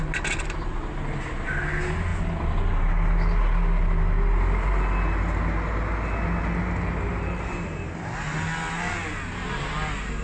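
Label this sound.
truck engine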